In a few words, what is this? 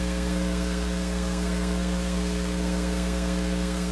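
mains hum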